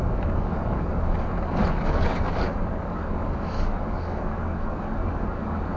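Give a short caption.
Scania K124 360 coach's six-cylinder diesel engine droning steadily while cruising, with road and tyre noise and a few short rattles.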